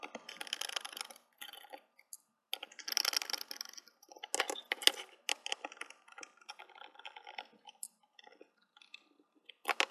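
Hand screwdriver backing small screws out of the MFJ-911H balun's enclosure: irregular bursts of scraping and clicking as the blade turns in the screw heads, with small taps as the box is handled.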